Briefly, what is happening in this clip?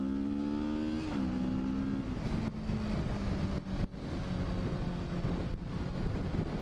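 2017 Kawasaki Ninja 650's parallel-twin engine on its stock exhaust, pulling hard with the engine note climbing.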